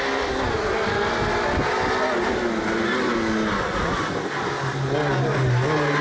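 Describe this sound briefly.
Peugeot 106 rally car's engine revving hard, its pitch climbing and dropping again and again as it accelerates and lifts between the slalom cones, with tyre squeal at times.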